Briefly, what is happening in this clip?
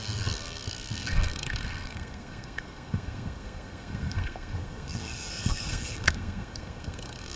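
River water lapping and sloshing close by, with uneven low rushes and spells of higher hiss.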